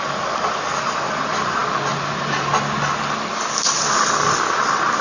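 Sharpie felt-tip marker writing on paper: faint scratchy strokes as kana are drawn, with a sharp tick about four seconds in and a little louder rubbing just after.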